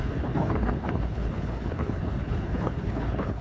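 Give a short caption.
Nordyne 3-ton central air conditioner's outdoor condensing unit running: a steady rush of air from the condenser fan over a low hum, with a faint steady tone. The unit is working very hard, which the owner suspects may be a partly plugged condenser coil that is not moving enough air.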